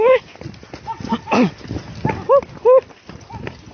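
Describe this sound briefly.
Men's rhythmic shouted war cries, short rising-and-falling 'hu' calls.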